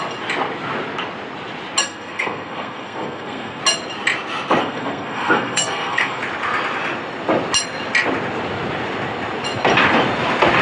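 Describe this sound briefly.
Coal train's hopper wagons rolling slowly past on the rails, with wheels clacking over rail joints and metal clinking.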